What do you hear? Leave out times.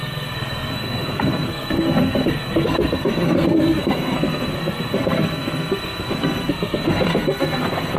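Fishing reel being cranked in spells while a hooked fish is played: quick rattling of the reel's gears in three bursts with short pauses, and a few sharp clicks.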